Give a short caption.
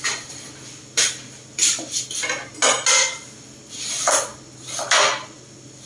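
Kitchen knife cutting white radish (daikon) on a plastic cutting board.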